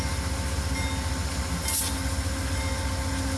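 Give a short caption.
Amtrak GE Genesis diesel locomotive idling with the train standing in the station.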